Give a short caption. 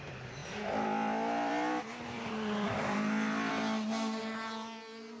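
Mk2 Ford Escort rally car's engine revving hard as it climbs through the gears, the pitch stepping down at each gear change and easing off into corners as the car comes closer and passes.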